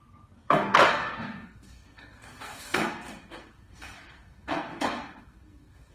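Sharp knocks and clunks of boxes being handled and set down on a wooden side table: two close together about a second in, another at about three seconds, and one more near five seconds.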